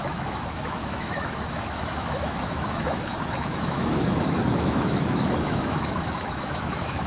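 Steady, soft wash of pond water lapping and trickling, with no distinct splashes.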